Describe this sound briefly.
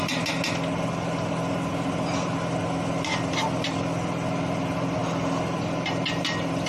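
A steel spoon clinks against a pot of heating cooking oil.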